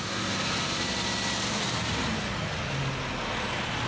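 Diesel engine of a Peterbilt 320 side-loading garbage truck running as the truck drives up and stops at the curb, with a hiss that is strongest in the first two seconds.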